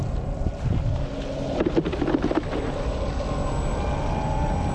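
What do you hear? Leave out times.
Steady low motor drone, as on a craft under way on open water.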